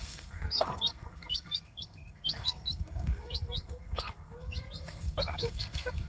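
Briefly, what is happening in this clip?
A newly hatched chick peeping over and over in short, high chirps, with a mother hen clucking low now and then.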